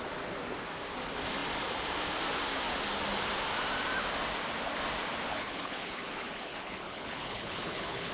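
Sea waves washing onto a beach in a steady wash that swells about one and a half seconds in and eases off later, with some wind noise on the microphone.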